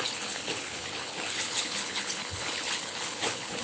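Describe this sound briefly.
Ginger-garlic paste, green chillies and onions sizzling in hot oil in a stainless steel pan, with a spatula stirring and scraping against the pan.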